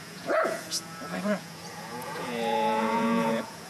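A cow mooing once: one steady, held call of just over a second, beginning a little after the middle.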